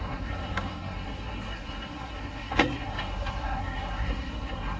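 JCB 3DX backhoe loader's diesel engine running steadily while the backhoe works, with a single sharp knock a little under three seconds in.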